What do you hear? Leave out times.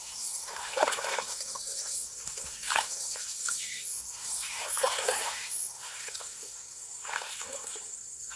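Irregular splashing and knocking.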